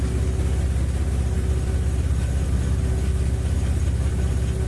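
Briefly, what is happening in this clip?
Tractor engine running steadily at an even speed, heard from the trailer it is towing over a dirt road.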